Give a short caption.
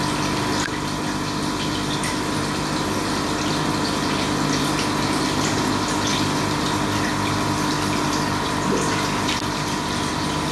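Aquarium filter pump running with a steady hum and circulating water trickling. A few sharp clicks stand out.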